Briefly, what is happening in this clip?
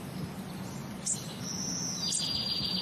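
Small birds chirping and trilling over a steady low hum.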